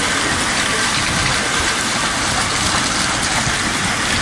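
Steady hiss of water running and trickling through a stepped fountain's shallow pools, with an irregular low rumble underneath.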